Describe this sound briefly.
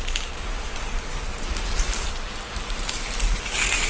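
Fat cap of a T-bone steak sizzling against a hot flat-top griddle as it renders, with scattered small crackles.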